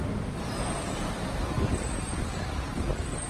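Steady low rumble of city traffic noise.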